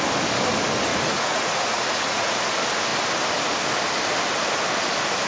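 Düden Waterfall pouring into its plunge pool: a steady, even rush of falling water.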